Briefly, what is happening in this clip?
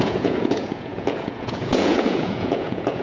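Aerial fireworks bursting overhead in a dense, continuous barrage: many sharp bangs and cracks in quick succession over a constant background din of further explosions.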